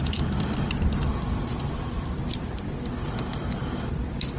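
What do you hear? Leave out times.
Small metal hardware handled by hand: light, scattered clicks and taps as a nylon locking nut is threaded onto a shoulder bolt through a steel bracket.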